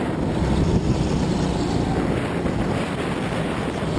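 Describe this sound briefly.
Go-kart engine running continuously under the driver during a race lap, its pitch rising and falling slowly as the kart accelerates and slows, over a steady rush of noise.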